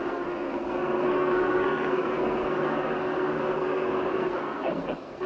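Crane winch machinery running with a steady hum and a few held tones as it lowers a steel deck unit. The sound dips and shifts briefly about four and a half seconds in.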